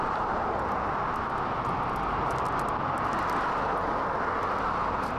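Steady vehicle noise: a loud, even rush with a low hum underneath that holds without change.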